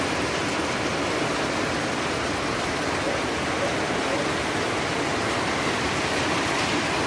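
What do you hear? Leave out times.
Heavy rain pouring down steadily, a dense even hiss.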